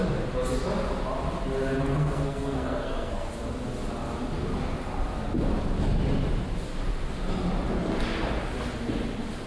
flur und treppenhaus der internationalen film schule (ifs), gang bis zur vierten etage, herunterfahrt mit dem aufzug, hierbei kleine handyeinstreuung, mittags
soundmap nrw/ sound in public spaces - in & outdoor nearfield recordings
ecke kamekestrasse, ifs, 18 June 2008, 20:40